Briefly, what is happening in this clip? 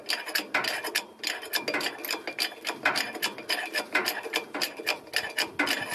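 Hand-pumped 20-ton hydraulic bottle jack being worked, its steel handle clicking and clinking over and over, stroke after stroke, as it lifts the truck's axle.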